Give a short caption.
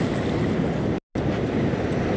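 Steady wind rushing on the microphone over moving sea water.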